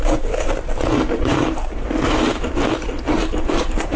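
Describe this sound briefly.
Close-miked biting and crunching of ice coated in matcha powder, a dense run of rapid cracks and crunches as the ice is chewed.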